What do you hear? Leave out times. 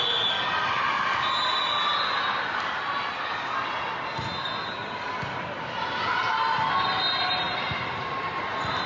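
Large indoor sports hall during a volleyball match: many voices talking and calling over one another, with scattered thuds of the ball being served, played and bouncing on the court.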